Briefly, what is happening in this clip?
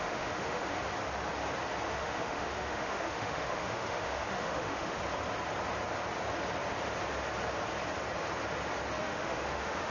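Flight-deck noise of a KC-135 Stratotanker in flight: a loud, steady rush of airflow and jet engine noise, with a faint steady whine through it.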